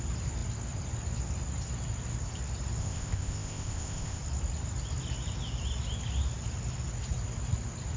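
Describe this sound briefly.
Insects droning in one steady high-pitched note, over a low rumble.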